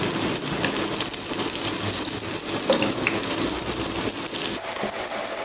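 Sliced onion, garlic and green chilli sizzling in hot oil in a nonstick pan as they are stirred with a spatula: a steady frying hiss that drops a little about four and a half seconds in.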